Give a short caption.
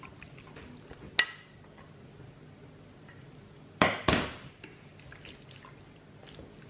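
Thick tomato stew with meatballs and beans sliding from a frying pan into a ceramic oven dish.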